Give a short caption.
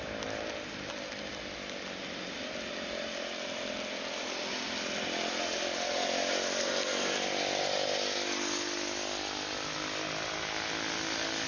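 Traffic on a wet road.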